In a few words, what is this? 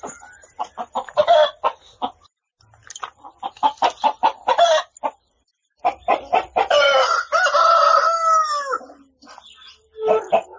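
rooster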